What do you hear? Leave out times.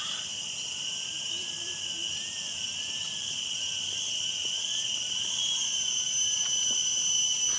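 A steady, high-pitched chorus of insects, probably cicadas, drones throughout.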